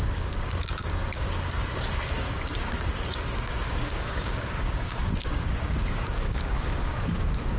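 Steady low rumble of wind on the microphone, with many small sharp clicks scattered through it.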